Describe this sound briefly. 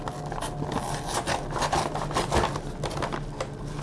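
A kraft paper mailer being cut and torn open by hand with a small knife: the paper crinkles and crackles throughout.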